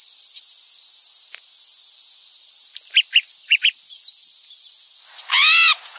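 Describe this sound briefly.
Wild birds calling.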